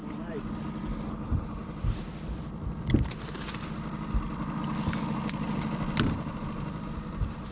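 A boat motor running steadily at trolling speed, a low even hum, with a couple of short knocks about two and a half and five and a half seconds in.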